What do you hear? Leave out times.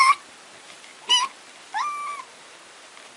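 Kitten meowing: four high-pitched mews.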